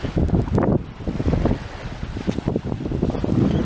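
Wind buffeting the microphone in uneven gusts, loudest in the low rumble, over small waves lapping at the shore.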